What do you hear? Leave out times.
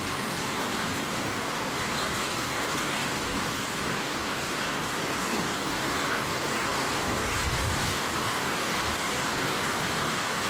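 Steady rain falling, an even hiss with scattered individual drop ticks.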